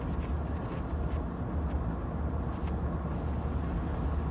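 Steady low drone of a diesel locomotive running on a model railroad, with a few faint irregular clicks.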